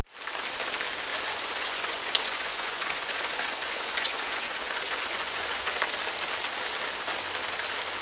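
A louder sound cuts off abruptly at the start. A steady rain-like hiss with scattered light ticks follows and begins to fade near the end.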